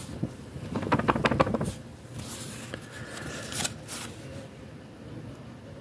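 Paper banknotes, washed and ironed stiff, rustling and crackling as they are flexed and flicked between the fingers, with a quick rapid flutter about half a second in.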